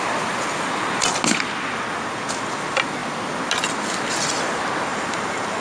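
A Falco Storm traditional bow is shot: the string releases with a sharp crack, followed a fifth of a second later by a second sharp crack. Then come a few light clicks as the next arrow is taken and nocked.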